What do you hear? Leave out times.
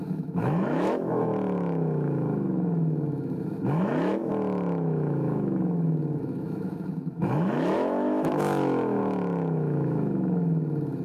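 Ferrari 599 GTO's V12 accelerating, heard from inside the cabin.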